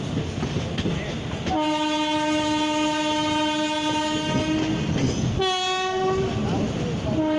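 Locomotive horn sounding three times: a long steady blast of about three seconds starting about two seconds in, a short higher-pitched blast, then a second long blast, over the clickety-clack of the train's wheels on the rails.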